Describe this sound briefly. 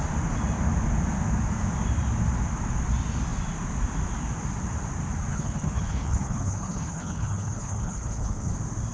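A steady high-pitched insect chorus of crickets or katydids, with short bird chirps now and then over a low background rumble.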